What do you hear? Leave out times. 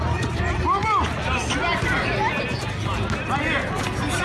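A basketball being dribbled on an outdoor hard court, a series of sharp bounces through the whole stretch.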